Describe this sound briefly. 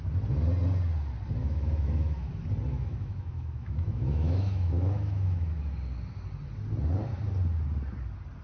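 Subaru WRX STI's turbocharged 2.5-litre flat-four being revved in about five separate surges, each rising in pitch and dropping back, as the car rolls slowly past.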